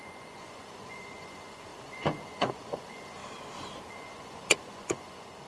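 A car door being opened: about half a dozen sharp clicks and knocks of its handle and latch, the sharpest about four and a half seconds in, over a steady car hum.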